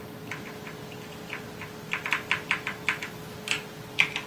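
Keys on a computer keyboard being tapped in short, irregular runs, with a quick flurry of keystrokes about one and a half to three seconds in: numbers being typed into settings fields.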